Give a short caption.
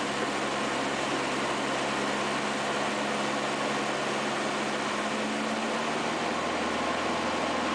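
Cabin noise of a Van's RV-9A light aircraft in flight on its landing approach: the single piston engine and propeller running steadily under a rush of airflow. The engine note shifts slightly in pitch a few times.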